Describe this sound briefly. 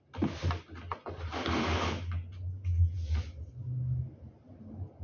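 Handling noise from blind parts and cord being worked by hand: a few short scraping, rustling sounds.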